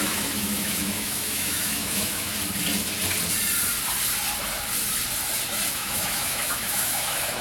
Paisagem Sonora de cozinha, gravado com TASCAM DR-40. Field Recording of kitchen.